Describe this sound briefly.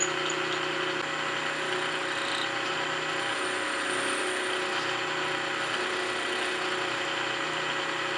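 Milling machine spindle running steadily while an end mill cuts a metal block held in a vise, a continuous machining sound with a few steady tones.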